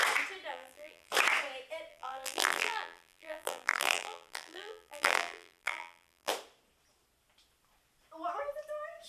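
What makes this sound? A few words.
clapping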